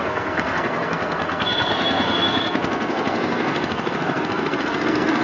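Motorcycle engine running and accelerating from low speed through traffic, heard through a handlebar-mounted GoPro as a dense, rapidly pulsing roar.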